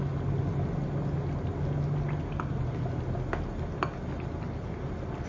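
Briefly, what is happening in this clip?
Thick tomato and coconut-milk chicken stew simmering in a stainless steel pan, bubbling steadily.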